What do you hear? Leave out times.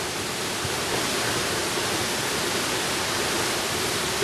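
A tall waterfall pouring steadily: an even, unbroken rush of falling water, heavy in hiss.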